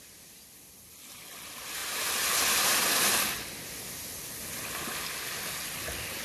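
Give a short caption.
Small sea waves washing up onto a sandy beach.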